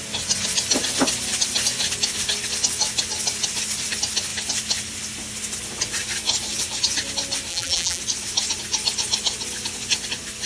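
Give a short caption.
Chopped fresh turmeric frying in oil in a nonstick pan.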